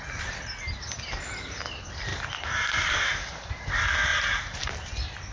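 Three harsh bird calls, each about half a second long and about a second apart, beginning about halfway through, over faint outdoor background noise.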